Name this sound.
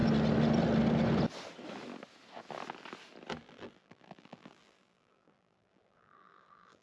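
snowmobile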